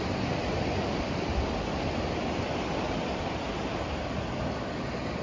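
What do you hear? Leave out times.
Small Gulf surf washing up onto the sand at the water's edge, a steady hiss of moving water.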